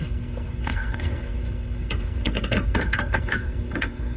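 Needle-nose pliers working a drum brake shoe's hold-down spring cup against its pin, pressed down and twisted: small, light metallic clicks and scrapes, scattered at first and coming in a quick run over the second half.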